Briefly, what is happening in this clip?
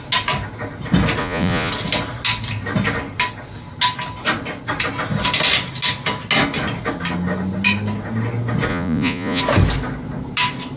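Scattered metallic clicks and knocks from a chain hoist as an engine hanging on its chain is lowered into a car's engine bay.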